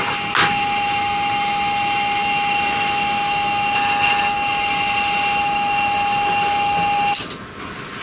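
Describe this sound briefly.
Steady electrical whine from the altimeter's coils, driven by a sine signal from a function generator.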